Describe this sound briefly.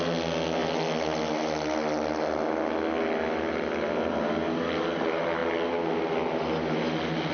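Four 500 cc single-cylinder methanol speedway motorcycles racing together, a loud, continuous engine sound whose pitch falls and rises again as the riders throttle through the bends and along the straights.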